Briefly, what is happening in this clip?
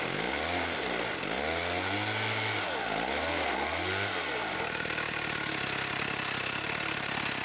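Two-stroke chainsaw mounted in a homemade chainsaw mill, running continuously while ripping a log lengthwise into a board.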